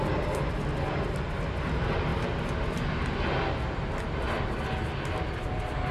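A steady, even rumble of outdoor background noise, strongest in the low end, with faint light clicks of a tarot deck being shuffled by hand.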